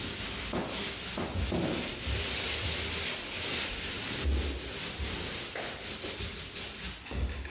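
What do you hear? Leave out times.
Paint roller on an extension pole rolling paint onto a wall: a continuous rasping swish that swells with each up-and-down stroke.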